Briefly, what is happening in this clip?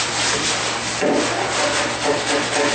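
Wide wood chisel paring and scraping the cheek of a white pine tenon.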